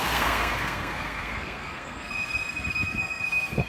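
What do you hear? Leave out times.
Street traffic heard from a moving bicycle.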